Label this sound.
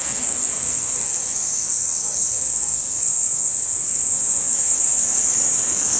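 insects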